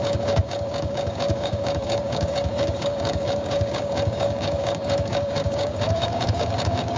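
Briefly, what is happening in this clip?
Sewing machine stitching at speed.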